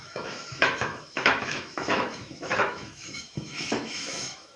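Long thin wooden rolling pin (oklava) rolling out a sheet of pastry dough on an oilcloth-covered table: a regular run of short strokes, a little under two a second, as it is pushed back and forth.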